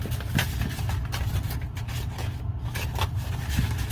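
Paper banknotes and a paper envelope rustling and crinkling as bills are handled and slipped into the envelope by hand, in irregular short crackles.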